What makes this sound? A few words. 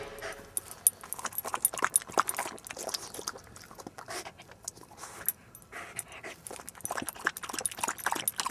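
dog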